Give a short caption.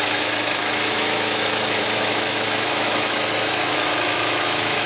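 Electric power tool cutting the access opening in a sheet-metal kitchen exhaust duct along the template lines, running steadily without a break.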